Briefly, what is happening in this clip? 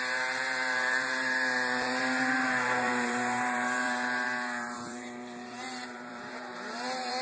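Snowmobile engine running hard at high revs, its pitch rising and falling as the throttle changes, with the sled working through deep powder.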